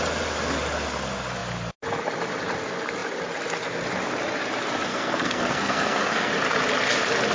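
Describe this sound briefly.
Off-road 4x4 engines working through deep mud. A Toyota Land Cruiser 70-series revs up and down several times, its pitch swelling and falling.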